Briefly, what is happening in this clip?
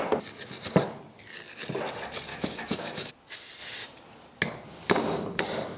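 Hand wire brush scrubbing rust off a removed brake caliper in several rough strokes, with sharp knocks of metal parts on the plastic tray.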